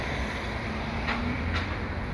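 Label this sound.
engine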